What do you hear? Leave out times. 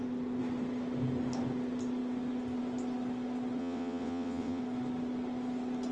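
Induction cooktop humming steadily as it heats a kadai of oil, with faint sizzling and a few soft plops as pakoras are lowered into the oil one at a time.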